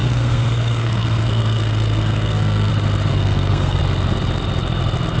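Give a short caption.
Motorcycle engine running under way.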